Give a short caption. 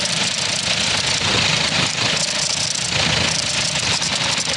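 Electric drive motors and plastic gears of a LEGO Technic RC kart whirring and rattling as it drives, with its wheels rolling over rough concrete, heard from on board.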